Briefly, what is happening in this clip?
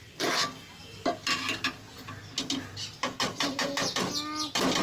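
A steel ladle and tea strainer clinking and knocking against a steel cooking pot, in a quick series of sharp metal clinks.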